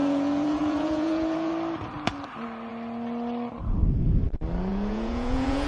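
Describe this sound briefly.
RB20 straight-six in a Datsun Z with a straight-through exhaust, revving hard under acceleration.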